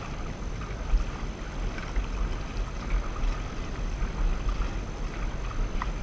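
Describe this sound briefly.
Dragon boat under way: paddles dipping and water splashing and lapping along the hull in a steady, irregular crackle, over a low rumble.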